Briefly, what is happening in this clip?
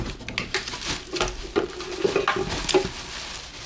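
Clear plastic parts of a new juice extractor being unpacked and handled: irregular clunks and knocks of hard plastic on the counter, with the crinkle of the plastic bags wrapping them.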